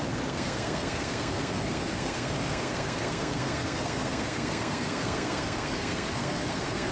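Steady rush of a shallow rocky river flowing over stones, an even wash of water noise that does not change.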